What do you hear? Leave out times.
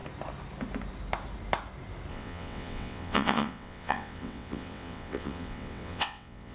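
Plastic slotted spoon pressing and scraping cooked rice in a glass baking dish, with irregular knocks and clinks as it taps against the glass.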